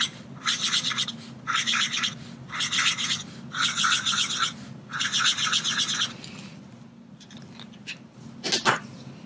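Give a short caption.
Felt-tip marker nib rubbing on shrink plastic in short circular strokes as dots are coloured in.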